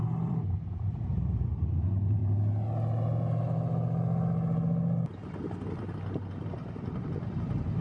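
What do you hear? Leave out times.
Cammed V8 pickup truck engines idling loudly, with the throttle revved up and back down several times.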